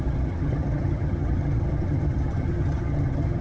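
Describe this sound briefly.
Steady low rumble of a vehicle in motion, engine and running noise holding an even pace throughout.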